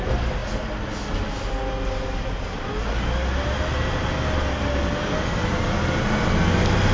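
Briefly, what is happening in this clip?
Cummins ISC six-cylinder diesel engine of an MCW Metrobus double-decker running under way with a heavy low rumble.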